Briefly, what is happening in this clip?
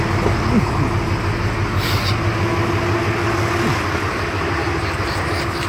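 Farm tractor's diesel engine running steadily at a constant speed, heard from inside its cab, with a faint steady whine for most of the time and a few sharp knocks and rattles.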